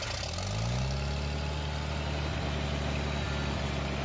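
Antique Farmall gas tractor engine catching and firing up hot without choke. Its revs climb over the first second, then it settles into a steady idle.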